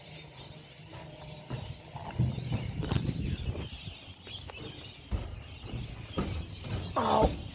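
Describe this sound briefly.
Rustling and knocks from a phone being handled and moved around.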